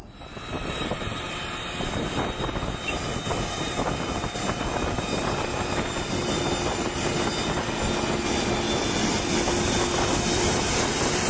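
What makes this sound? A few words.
motor grader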